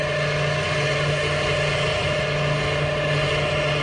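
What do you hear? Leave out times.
Mercedes-Benz 300 SLR racing engine, a straight-eight, running at steady high revs on the film's soundtrack, played through loudspeakers.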